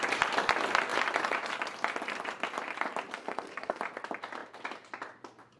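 Audience applauding: loud clapping breaks out all at once and dies away over about five seconds.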